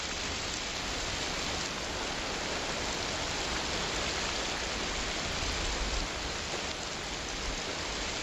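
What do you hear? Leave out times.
Heavy rain pouring steadily and splashing onto a wet surface and shallow water, a dense, even hiss of countless drops.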